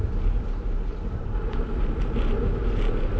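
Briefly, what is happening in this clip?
Wind buffeting the microphone on a moving bicycle, with road noise, as a dense low rumble.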